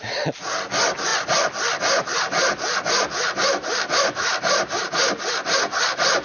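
Handsaw cutting through the horn of a timber garage door, in fast, even back-and-forth strokes of about five a second, with a brief pause just after the start.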